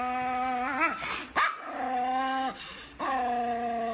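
Small white chihuahua screaming in long, steady, held howls: three in a row, each lasting a second or more, broken by short sharp yelps.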